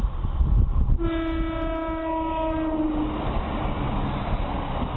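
Class 150 Sprinter diesel multiple unit sounding its horn once as it approaches: a single held note of about two seconds, starting about a second in and sagging slightly in pitch. Under it is the steady rush of the passing train and wind on the microphone.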